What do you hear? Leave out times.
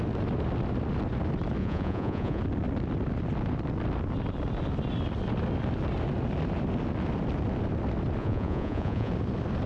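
Yamaha Ténéré 700's parallel-twin engine running steadily at riding speed, with its exhaust's dB killer removed, under heavy wind noise on the microphone.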